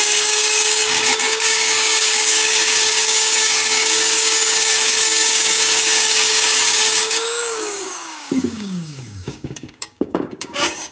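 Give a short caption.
A high-speed rotary tool with a small grinding bit grinds the pressed-steel axle end and body tabs of a 1962 Tonka pickup.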